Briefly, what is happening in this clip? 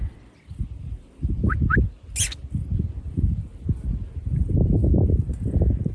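Wind buffeting the microphone.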